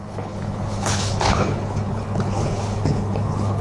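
The door of a large cabinet egg incubator being swung shut and latched, with a couple of short knocks about a second in, over a steady low electrical hum.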